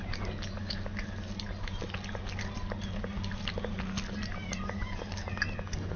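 Close-up sounds of a person chewing and biting food, with irregular small smacks and clicks, over a steady low hum.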